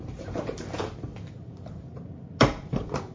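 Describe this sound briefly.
Hands opening a cardboard trading-card hobby box and handling the packs and cards inside.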